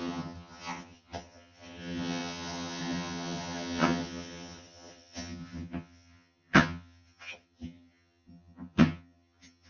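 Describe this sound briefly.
LG WD-80490S front-loading washing machine in its wash phase.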